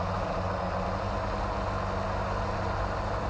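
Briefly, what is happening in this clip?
Multirotor drone's motors and propellers humming steadily, heard from the camera on board the drone: a constant low hum with an even rushing hiss over it.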